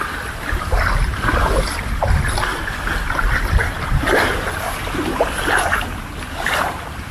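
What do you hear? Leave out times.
Small waves lapping and splashing irregularly against the lake shore, with wind rumbling on the microphone.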